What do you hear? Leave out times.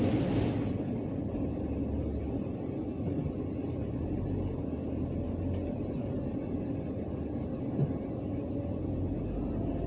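A car driving slowly, heard from inside the cabin: a steady rumble from the engine and tyres.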